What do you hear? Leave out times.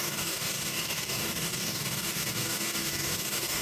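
Shoptask lathe-mill combo's spindle running steadily, a small twist drill being fed into the bronze steam-engine frame to drill a clearance hole for a mounting screw: an even mechanical hum and hiss with no breaks.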